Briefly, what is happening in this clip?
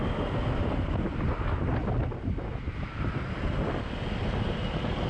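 Steady wind rushing over the microphone while riding a Honda PCX scooter at road speed, with the scooter's engine running beneath it.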